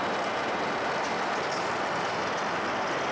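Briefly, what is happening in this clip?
A bulk carrier's hull sliding down the launching ways.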